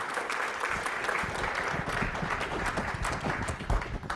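Audience applauding, a dense patter of many hands clapping, which cuts off suddenly near the end.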